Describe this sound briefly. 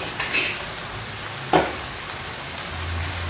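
Wooden spatula stirring chicken and pineapple pieces through a sizzling sauce in a non-stick pan.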